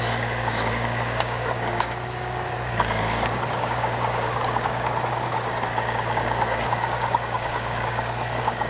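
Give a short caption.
Heavy diesel engine of road-building machinery running steadily, its note shifting slightly a couple of times.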